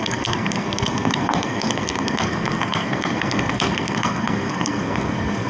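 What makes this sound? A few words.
spoon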